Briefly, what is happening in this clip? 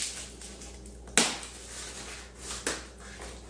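Packing tape on a cardboard shipping box being cut and pulled open along its seams: irregular crackling and scraping of tape and cardboard.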